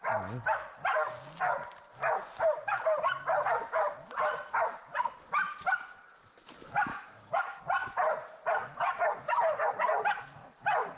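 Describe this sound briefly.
Bail dogs barking rapidly and continuously with a few brief pauses, holding a wild pig at bay against a tree.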